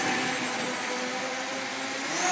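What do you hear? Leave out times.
Radio-controlled model hovercraft's propeller motor running, its pitch rising and falling as the throttle is worked.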